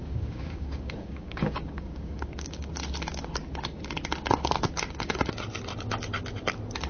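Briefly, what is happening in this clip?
Small clear plastic packaging bag crinkling and tearing as it is opened by hand.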